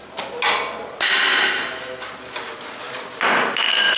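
Hammer blows on the steel folding-hinge clamp of a vintage Pony bicycle frame, driving out a hinge pin: four sharp metallic strikes, the one about a second in the loudest, and the last near the end ringing on.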